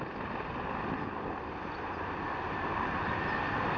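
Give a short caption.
Firefighting helicopters flying over a ridge, their rotors and engines making a steady noise that swells and eases a little.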